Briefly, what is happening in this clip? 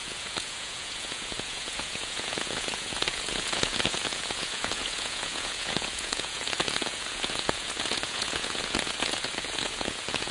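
Steady rain falling, with the hits of many separate drops heard through the wash of the downpour.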